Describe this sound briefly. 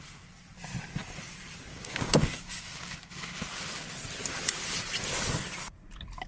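Fabric rustling and soft knocks as bedding, jackets and other things are moved around in a cramped camper.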